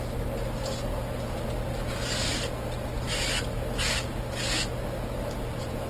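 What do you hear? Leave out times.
Paper rubbed by hand over a stencil laid on a book page, pressing paint through.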